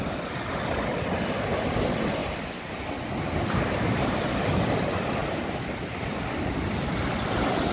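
Small waves of a calm sea breaking and washing up on a sandy shore: a steady rush of surf that eases a little and builds again.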